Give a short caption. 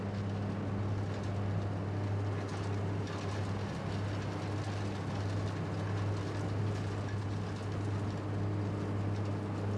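Tractor-driven RotoGrind tub grinder running under load, shredding branches and green waste. A steady engine-and-mill drone with a constant crackle and clatter of wood being broken up.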